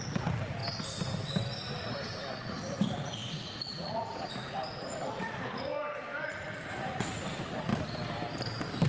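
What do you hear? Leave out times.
Live basketball game in a large gym hall: the ball bouncing on the hardwood court, sneakers on the floor, and players and spectators talking and calling out.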